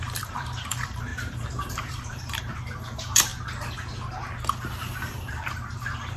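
Close-up eating sounds: a plastic spoon scraping chili out of a paper cup and wet mouth sounds of chewing, with scattered small clicks and one sharper click about three seconds in.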